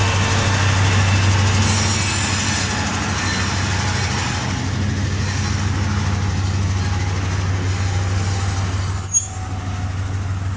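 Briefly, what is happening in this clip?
Pakistan Railways RGE-20 diesel-electric locomotive pulling into a station with a passenger train.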